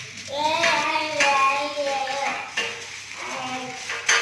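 Aluminium foil being handled off its roll and cut, crinkling, with a few sharp clicks, the sharpest near the end. A voice is heard over it in the first half.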